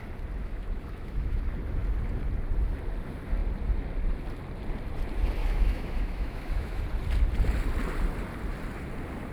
萊萊地質區, Gongliao District - Sound of the waves
on the coast, Sound of the waves, Traffic Sound, Hot weather